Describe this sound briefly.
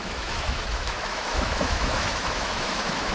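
Sea waves washing against rocks.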